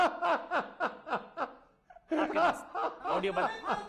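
Laughter: a run of short, evenly spaced laughs, a brief pause about two seconds in, then more laughing mixed with talk.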